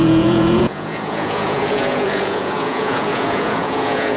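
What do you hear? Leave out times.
Sportsman circle-track stock car engines at race speed.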